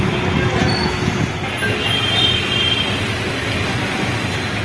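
Steady low rumbling background noise, with a sharp metallic clink at the very start.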